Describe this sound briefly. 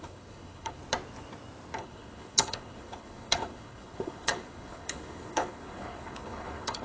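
Small hand wrench tightening the lock nut on the pad retaining bolt of a Brembo four-piston brake caliper.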